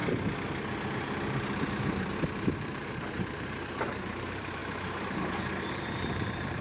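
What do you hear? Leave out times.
2001 CAT 420D IT backhoe loader's 4.2 L diesel engine running steadily.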